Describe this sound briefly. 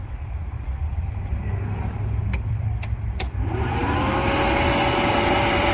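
Three sharp clicks.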